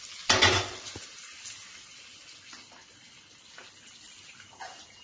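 Hot tempering sizzling on rice in an aluminium pot while a ladle stirs it in, the sizzle slowly dying away. A loud metal clank about half a second in, then light clicks and scrapes of the ladle against the pot.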